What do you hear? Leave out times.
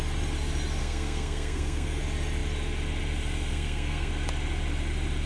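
Volvo SD110 single-drum soil compactor running with a steady low drone, its vibratory drum working the dirt.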